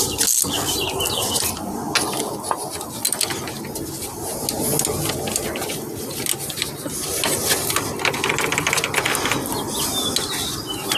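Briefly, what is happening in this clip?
Ratchet wrench clicking in short, irregular runs as a 32 mm socket is worked on the plastic cartridge oil filter housing cap of a Chevy Ecotec 2.2 L engine.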